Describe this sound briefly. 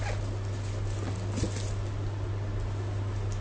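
Shrink-wrapped cardboard box being handled: the plastic wrap crinkles, with short clicks and a few brief squeaks of fingers on the plastic.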